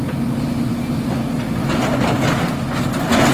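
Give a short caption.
JCB backhoe loader's diesel engine running steadily.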